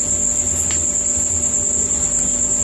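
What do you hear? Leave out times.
Steady, unbroken high-pitched insect trill, with faint scattered taps and low thumps from hands handling paper on a coconut shell.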